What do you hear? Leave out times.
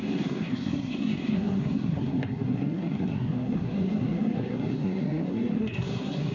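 Unshelled peanuts being tossed through hot black roasting sand in a large iron wok with a perforated metal ladle, the shells and sand rattling and scraping against the pan, over a steady low hum.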